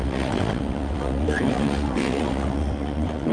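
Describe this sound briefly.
Train running along the rails, heard from on board: a steady low rumble with irregular wheel clacks and knocks.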